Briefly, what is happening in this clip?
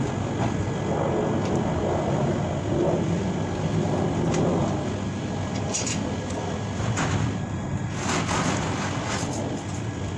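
Scattered metallic knocks and clatter from a steel chair trolley being lifted and turned by hand, over a steady low hum.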